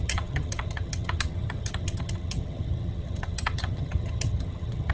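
Keys being pressed on a Texas Instruments TI-84 Plus Silver Edition graphing calculator as a long sum is entered: a quick, uneven run of faint clicks, about four a second.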